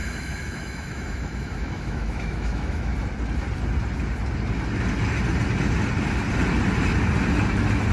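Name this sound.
diesel train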